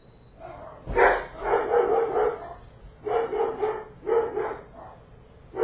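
A dog barking in quick runs of several short barks, starting about half a second in and recurring in clusters.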